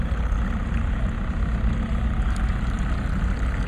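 Battery-powered electric drive of a radio-controlled model boat running steadily under way, a faint even hum over a steady low rumble.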